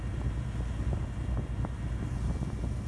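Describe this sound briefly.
Steady low drone of a ferry's diesel engines running underway, with wind noise over it.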